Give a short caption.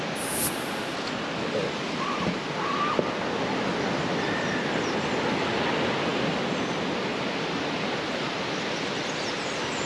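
Surf breaking on a beach.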